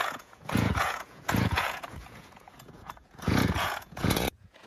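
Recoil starter of a Husqvarna 372 clone chainsaw being yanked hard several times, a run of loud rasping pulls with the engine turning over, in a cold start at minus 22 °C. The sound cuts off suddenly near the end.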